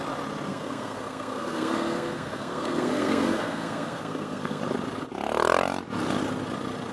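Dirt bike engine running at riding speed, with wind rush over the microphone. There is a brief louder swell about five and a half seconds in.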